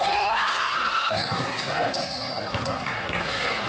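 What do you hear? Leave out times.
Basketball game sounds in a large echoing gym: a ball bouncing on the court, sneakers squeaking in short repeated chirps as players cut and run, and voices calling out from players and spectators.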